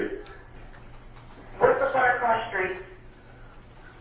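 Voices from a recorded 911 phone call played back over courtroom speakers: muffled, phone-quality talk in two short stretches.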